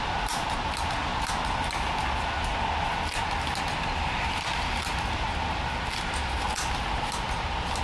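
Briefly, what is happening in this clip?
Bonsai scissors snipping through a fir's fine roots: about twenty sharp, irregularly spaced snips over a steady background hum.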